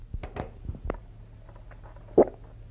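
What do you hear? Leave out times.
Steady low mains hum and tape hiss on a lo-fi home recording.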